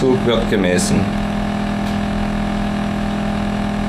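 A man's narration trails off in the first second, then a faint, steady low hum close to silence.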